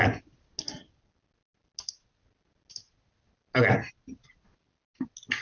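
A few faint, sharp clicks at a computer, about a second apart and one of them doubled, with dead silence between them as the slideshow is being worked.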